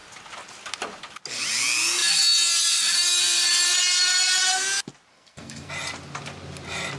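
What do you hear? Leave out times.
Hand work on a steel knife handle: irregular file or abrasive strokes scraping the metal, with clusters of sharper clicks.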